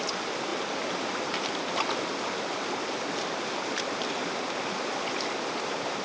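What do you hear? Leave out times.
Shallow rocky stream running steadily, with small splashes and clicks scattered through as hands search the water among the stones.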